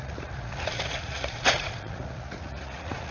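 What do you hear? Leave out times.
Gloved hands digging and rummaging through dry leaf litter and loose soil.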